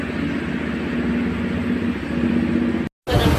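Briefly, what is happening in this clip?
Electric stand fan running.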